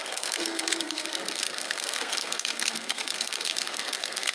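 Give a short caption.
Dense crackling.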